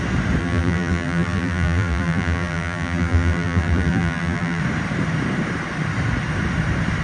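Aircraft engines running on the airfield ahead of a takeoff: a steady low rumble with a faint steady whine above it.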